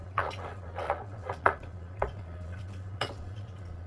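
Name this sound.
chopsticks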